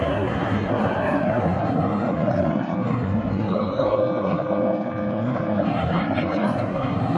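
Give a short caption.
Large crowd of fans in an indoor handball hall chanting and singing loudly and continuously.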